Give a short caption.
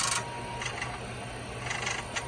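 Radio Shack floppy disk drives on a TRS-80 Model I chattering while files are copied.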